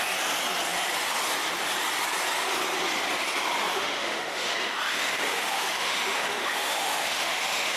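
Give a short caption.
Electric brushless 1/8-scale RC buggy (Bergonzoni R1) running on a loose dirt track.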